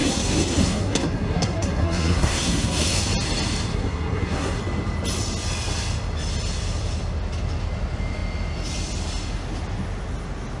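Freight train rolling slowly through a street crossing: a steady low rumble of the diesel locomotive and the cars' wheels on the rails. A high hiss swells and fades several times over the top.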